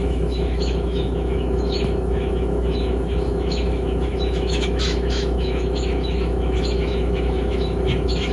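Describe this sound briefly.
Many short, sharp alarm calls from common grackles and American robins mobbing a red-shouldered hawk, repeated throughout. A steady low hum runs underneath.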